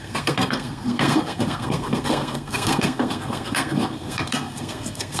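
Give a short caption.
A spoon scraping and knocking against a cooking pot in quick, irregular strokes, as thickening rice-flour dough (khichu) is stirred continuously to keep it from forming lumps.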